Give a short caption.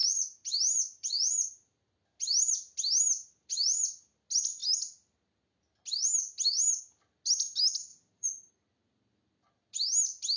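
Female kolibri wulung (a sunbird) calling.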